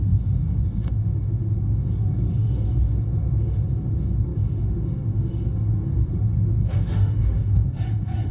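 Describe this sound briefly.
Steady low engine and road rumble inside a moving car's cabin.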